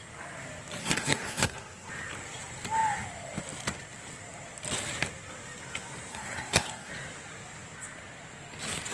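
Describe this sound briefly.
Dry grass of a woven bird's nest rustling and crackling against a hand-held phone, in scattered short bursts.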